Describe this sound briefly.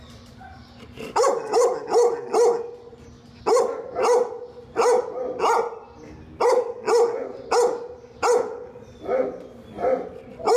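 A dog barking over and over, in quick runs of three to five barks with short pauses between the runs.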